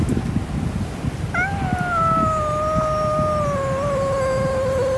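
Japanese raccoon dog (tanuki) giving one long, high whining cry that slowly falls in pitch and drops sharply at its end. It is the cry the animal makes when embarrassed, after missing its footing.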